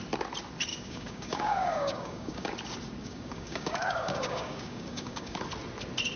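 Tennis rally on a hard court: sharp racket-on-ball hits and footwork on the court, with a player's shriek falling in pitch on her strokes, three times about two seconds apart.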